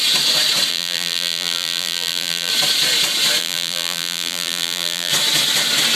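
Vintage steam engine driving a saw bench, running with a loud, steady hiss of steam.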